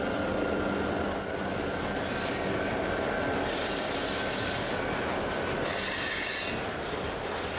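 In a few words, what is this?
freight train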